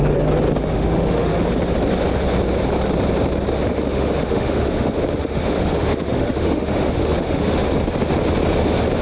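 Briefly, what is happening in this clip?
Loud, steady wind noise buffeting a helmet-mounted microphone on a Honda CTX1300 motorcycle at road speed, with the V4 engine running low underneath. The rider takes the wind noise to come from riding with the modular helmet's chin bar up.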